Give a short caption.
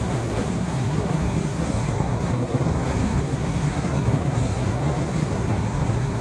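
Steady rush of wind over the microphone of a camera on a hang glider in flight.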